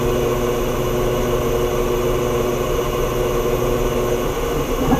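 X2 CNC mill's Z-axis motor and chain drive lowering the tool slowly during an automatic tool-zero probe, a steady mechanical hum with a whine that stops near the end as the tool touches off and finds its zero.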